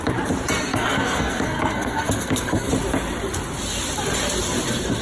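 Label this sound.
cooking pot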